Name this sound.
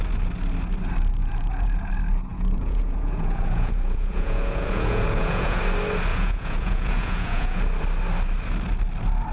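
car engine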